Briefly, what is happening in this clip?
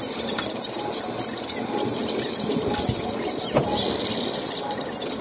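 A large aluminium pot of porridge boiling hard on a gas stove, bubbling steadily, with a light click or two.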